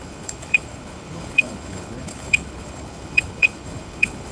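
Minelab Pro-Find 25 pinpointer probe giving about six short, high-pitched beeps at irregular intervals as it is passed over a soil plug: a weak, intermittent signal on a buried target.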